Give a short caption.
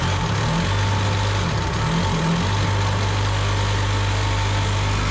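DeWalt cordless reciprocating saw running at full speed, its blade cutting into the metal mounting ring of an old garbage disposal that is stuck in place.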